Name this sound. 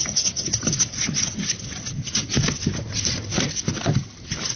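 scrubbing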